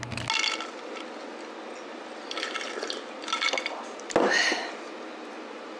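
Ice cubes clinking in a glass of iced coffee: a few short rattles, then a sharp knock with a brief ring as the glass is set down on the table about four seconds in.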